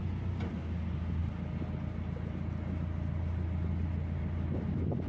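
Narrowboat diesel engine running steadily at low speed, a constant low hum as the boat creeps forward.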